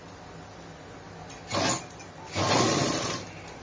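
Domestic sewing machine stitching through folded cotton fabric in two short runs, a brief one about one and a half seconds in and a longer one about a second later. The short runs are sewn to secure the seam firmly.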